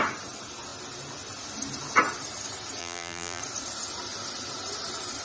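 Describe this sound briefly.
Sliced onions starting to sizzle softly in hot oil in a stainless steel pot.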